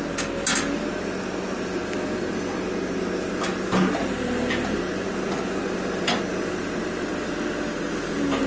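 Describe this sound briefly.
Case Extendahoe backhoe loader's diesel engine running steadily, its pitch shifting as the hydraulics take load.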